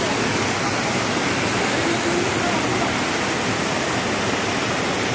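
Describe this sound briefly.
A waterfall pouring over a rock ledge into a pool, making a steady, unbroken rushing.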